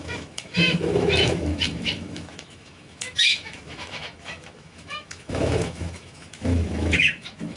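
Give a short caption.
Aviary parakeets.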